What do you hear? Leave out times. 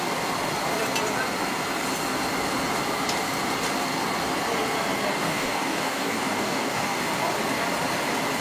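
Steady, even rushing noise with a faint high whine and a few light clicks.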